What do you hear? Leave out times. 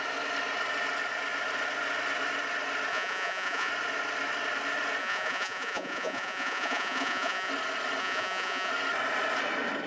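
Cormak XZ6350ZB milling machine's geared spindle drive running steadily with a constant gear whine while drilling steel under its power quill feed.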